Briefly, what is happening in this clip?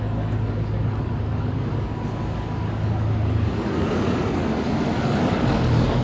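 Street traffic.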